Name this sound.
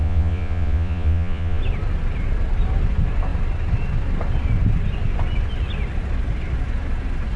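vehicle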